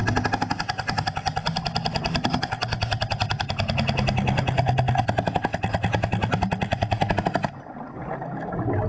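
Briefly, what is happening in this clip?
BR45 hydraulic jackhammer hammering rapidly and steadily as it chips concrete underwater.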